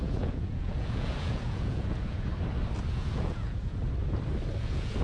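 Strong wind rumbling on the microphone over the rush of water along the hull of a Contessa 26 sailboat heeled hard and driving through choppy water. The hiss of waves and spray swells twice.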